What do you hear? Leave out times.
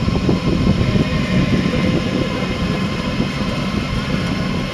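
Delta WASP 3MT large-format 3D printer with pellet extruder running.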